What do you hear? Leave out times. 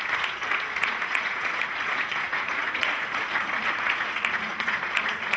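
Audience applauding steadily: dense clapping from a large crowd.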